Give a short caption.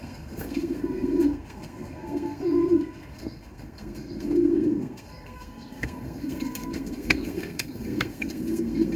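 Pomeranian pouter pigeons cooing.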